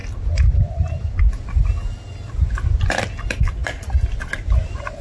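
German shepherd puppy chewing and crunching raw chicken bone: a run of short sharp cracks, the loudest cluster a little past the middle.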